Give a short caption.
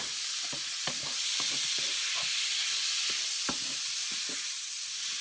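Chicken and vegetables sizzling in a non-stick frying pan while being stirred with a wooden spoon: a steady sizzle with irregular knocks and scrapes of the spoon against the pan.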